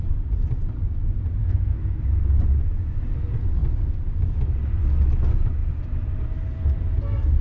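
Steady low rumble of a long-haul truck's engine and tyres while driving, heard from inside the cab.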